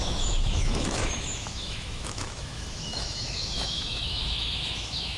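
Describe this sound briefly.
Outdoor meadow ambience.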